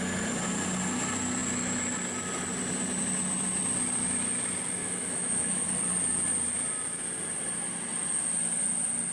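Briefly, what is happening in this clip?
CrossCountry Class 220 Voyager diesel multiple unit pulling away from the platform.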